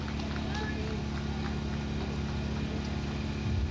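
Portable generator engine running steadily, a constant low hum.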